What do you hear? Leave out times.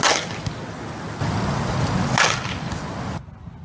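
A softball bat hitting pitched balls.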